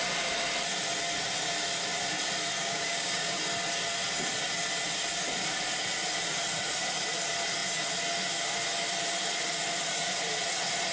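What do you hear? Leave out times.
Steam locomotive hissing steadily as it vents steam.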